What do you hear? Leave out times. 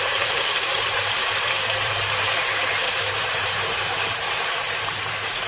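Marinated pork slices frying in hot oil in a pan: a steady sizzle that gradually quietens.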